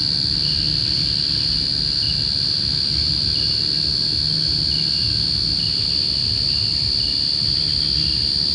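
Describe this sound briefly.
Night insect chorus: crickets trilling in one steady high note.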